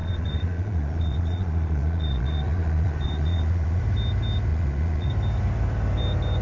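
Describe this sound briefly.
The Isuzu 7.8-litre inline-six diesel of a GMC T7500 truck starts up and settles into a steady idle, heard from inside the cab.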